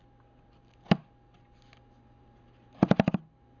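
Finger flicking the pleats of a pleated HEPA wet/dry-vac filter to knock caked drywall dust loose. There is one sharp snap about a second in, then a quick run of about five snaps near the end.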